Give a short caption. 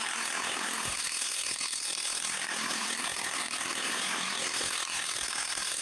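Bauer 20V cordless impact wrench hammering on the flywheel gland nut of an air-cooled VW Beetle engine.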